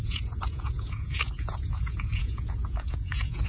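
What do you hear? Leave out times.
Baby macaque biting into and chewing strawberries close to the microphone: many quick, wet clicks and smacks of biting and chewing, over a steady low rumble.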